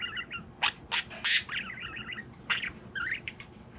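Budgerigar chattering in quick warbling runs, broken by a few short, sharp bursts around one to one and a half seconds in and again near three seconds.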